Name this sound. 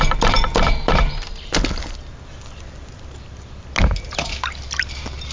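knife chopping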